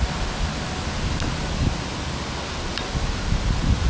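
Wind rumbling on the camcorder microphone, with two faint short clicks about a second and a half apart.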